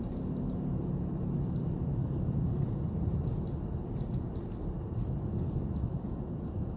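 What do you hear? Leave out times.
Steady low road rumble inside a moving car's cabin: tyres rolling on a snow-covered road, with the engine under it.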